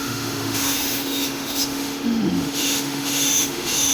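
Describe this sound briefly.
Filing an acrylic nail.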